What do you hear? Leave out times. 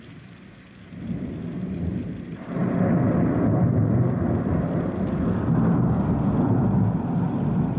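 Thunder under steady rain.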